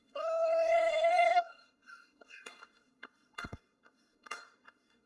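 A man laughing hard: a long, high-pitched squealing laugh held steady for over a second, then short scattered bursts of laughter and a few sharp claps.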